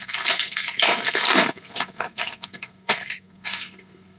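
Foil wrapper of an Upper Deck Synergy hockey card pack being torn open and crinkled by hand: a dense run of crackling rustles, loudest about one and a half seconds in, thinning to a few separate crackles and stopping about four seconds in.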